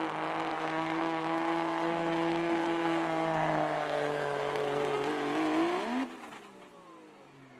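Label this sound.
pickup truck engine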